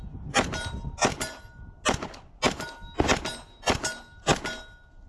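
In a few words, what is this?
pistol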